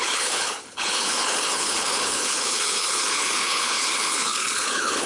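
1/5-scale RC monster truck with twin Castle Creations Mamba Monster 2200kV brushless motors running hard on a four-cell LiPo: the electric motors whine over the noise of the tyres churning through loose dirt, with a brief dip about a second in.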